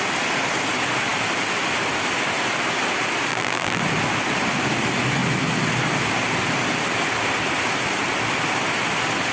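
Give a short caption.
Heavy rain pouring steadily onto rooftops, a dense, even hiss.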